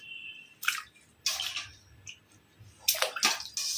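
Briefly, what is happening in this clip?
Hands swishing and lifting fish pieces in a steel bowl of milky water: a few short, faint splashes and drips.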